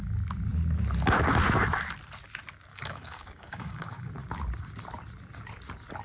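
A dog chewing and crunching peanuts in their shells, with small clicks throughout and one loud crack about a second in, over a low rumble.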